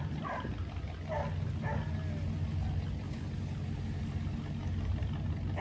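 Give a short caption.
Customized 1941 Ford's V8 engine running with a steady low rumble as the car idles and pulls away slowly.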